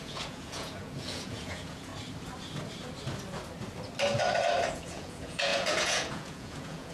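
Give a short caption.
Classroom bustle of students moving about and talking under their breath, with small clicks and clatter of game chips being handled and dropped into cups.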